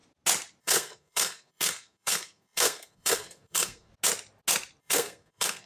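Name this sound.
air pistol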